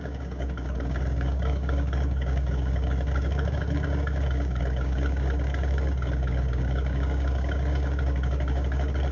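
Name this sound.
car engine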